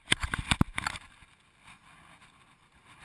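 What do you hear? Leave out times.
Sharp clattering knocks of gear being handled on fishing kayaks.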